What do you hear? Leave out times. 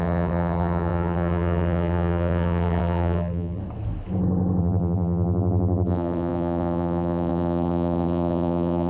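Off-road pickup truck's engine held at steady high revs under load as it churns through deep mud and water.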